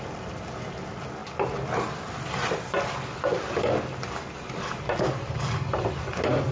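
Wooden spatula stirring thick mutton gravy in a pressure cooker pan, mixing in freshly added salt. It gives irregular scrapes and knocks against the pot over the low sizzle of the simmering gravy, with the stirring starting about a second in.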